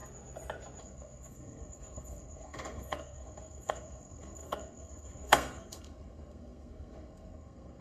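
Metal clicks and knocks from handling a pressure kerosene lantern's pump and valve fittings, about half a dozen in all, the sharpest about five and a half seconds in. A thin steady high-pitched tone runs underneath and stops about six seconds in.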